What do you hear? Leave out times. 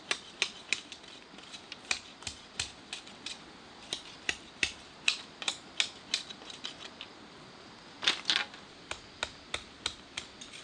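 Machete blade striking bamboo over and over.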